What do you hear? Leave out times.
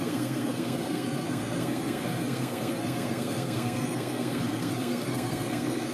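Battered chicken pieces deep-frying in hot oil, a steady bubbling sizzle.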